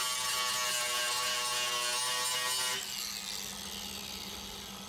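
Angle grinder with a flap disc grinding down the welds on a steel sheet-metal patch panel: a steady whine with a grinding hiss. About three seconds in it is switched off and winds down with a falling whine.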